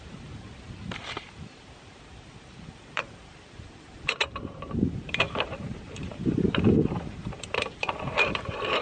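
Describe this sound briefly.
Aluminium moka pot being filled and assembled: a metal spoon clinks now and then against the pot as ground coffee is spooned into the filter basket.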